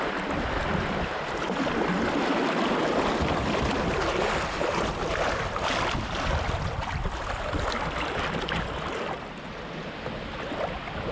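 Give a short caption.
Rushing water of a shallow river riffle streaming past a kayak's hull, with frequent splashes and knocks of paddle strokes and some wind buffeting the microphone.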